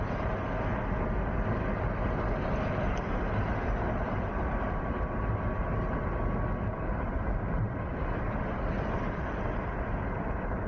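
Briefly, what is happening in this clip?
Steady road and engine noise from a vehicle driving along a multi-lane road, even throughout and strongest in the deep bass.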